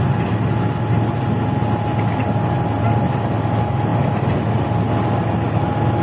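Standard TSC-513 combine harvester's engine running steadily, with a thin steady whine over the engine noise.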